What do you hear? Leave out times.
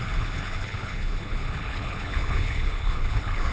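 Wind rumbling on a skier's body-worn camera microphone, over the steady hiss of skis sliding slowly on packed snow.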